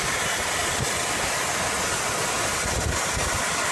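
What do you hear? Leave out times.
CNC plasma torch cutting metal plate.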